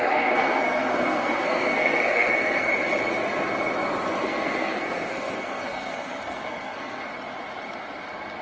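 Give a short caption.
Large-scale garden model train running past: the Santa Fe SD40-2 and SD45 model diesel locomotives and a string of tank cars rolling on the track.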